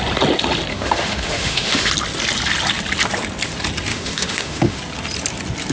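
A spinning reel being cranked as a sheepshead is reeled in and landed on a shell beach, under a steady hiss of wind and water, with scattered handling clicks and one sharp knock about four and a half seconds in.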